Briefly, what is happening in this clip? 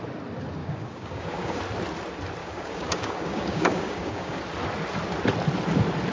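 Sea waves washing over a rocky shore.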